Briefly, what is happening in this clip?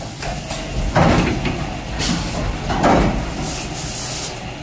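Quilt roll packing machine at work.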